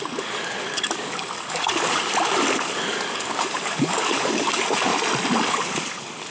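Shallow creek water splashing and sloshing in short, irregular bursts as a wading angler lands a played-out chinook salmon at the bank, over the steady flow of the stream.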